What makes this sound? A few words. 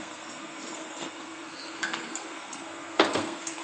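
fuel tank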